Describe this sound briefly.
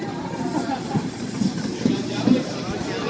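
Inline speed skates' wheels rolling on a wooden rink floor as a pack of racers comes past.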